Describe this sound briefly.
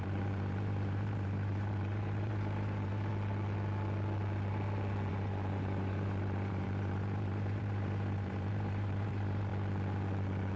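Fiat 1380 tractor's six-cylinder diesel engine running steadily under load, driving a PTO power harrow, heard from inside the cab.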